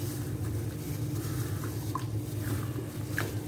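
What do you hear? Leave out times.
Soft wet squelching and patting of a plastic-gloved hand working a thick spiced yogurt marinade into raw chicken pieces in a glass bowl, with scattered small clicks. A steady low hum runs underneath.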